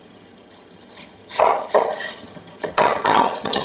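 Chef's knife cutting a yellow summer squash lengthwise in half on a wooden cutting board: three sharp knocks of wood and blade, the first about one and a half seconds in, after a quiet start.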